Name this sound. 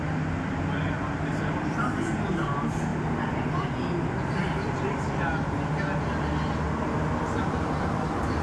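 metro train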